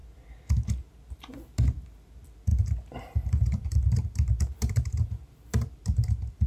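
Typing on a computer keyboard: short runs of quick keystrokes separated by brief pauses.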